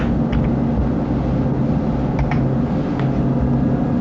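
A few sharp clicks from a computer mouse, its buttons and scroll wheel, two close together about two and a half seconds in, over a steady low hum.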